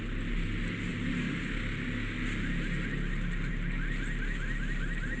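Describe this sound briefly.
Storm wind and heavy rain with the steady low hum of vehicle engines.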